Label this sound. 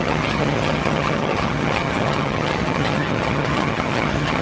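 steam train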